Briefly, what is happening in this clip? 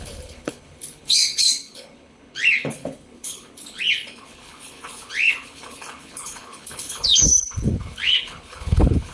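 African grey parrot giving a string of short chirps, clicks and squawks, a few gliding up or down in pitch.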